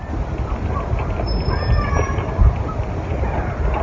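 Outdoor background noise: a steady low rumble with a few faint, short high chirps.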